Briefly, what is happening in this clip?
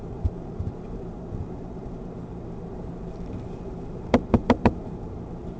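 Steady low background hum.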